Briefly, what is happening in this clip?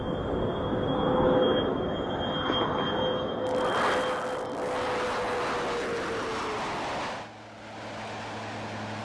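Space Shuttle orbiter rolling out on the runway after touchdown.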